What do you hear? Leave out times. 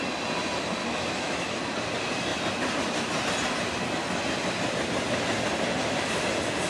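Freight cars of a mixed train rolling past, steel wheels running on the rails in a loud, steady din of wheel and rail noise.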